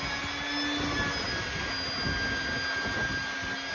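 Shop vacuum running with a steady high motor whine and rushing air, its hose held to bolt holes in a fibreglass deck.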